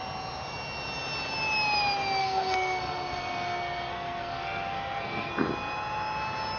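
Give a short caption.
Electric ducted fan of an Alpha MiG-15 model jet, driven by a stock 4900 kV motor, whining in flight.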